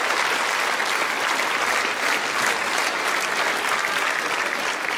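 Tennis stadium crowd applauding a game just won, many hands clapping in a steady patter that fades a little toward the end.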